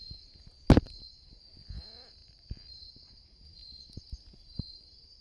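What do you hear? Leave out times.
Night insects trilling in a steady, high, pulsing chorus, with scattered faint ticks and rustles.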